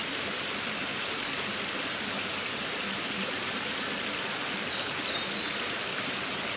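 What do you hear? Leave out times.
A stream or brook running steadily, with small birds chirping briefly now and then.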